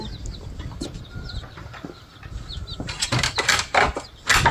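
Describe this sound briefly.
Chickens clucking and small birds chirping.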